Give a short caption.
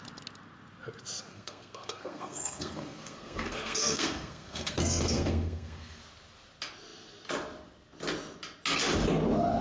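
Elevator doors being handled: a series of knocks and clanks.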